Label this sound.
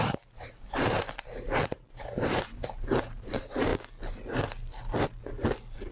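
ice chewing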